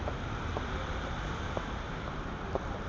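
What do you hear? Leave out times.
Steady outdoor city background noise, a hum of traffic with wind and handling rumble on a small handheld camera's microphone, and a few faint clicks scattered through it.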